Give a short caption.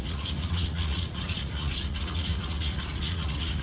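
Paint thinned with water being stirred briskly in a paper cup, the utensil scraping rapidly around the inside of the cup to work out the clumps, over a steady low hum.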